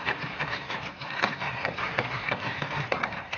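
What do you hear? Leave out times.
Wire whisk beating tapioca starch and warm water in a plastic bowl: a fast, continuous clatter of the wires against the bowl with the slosh of the thin batter.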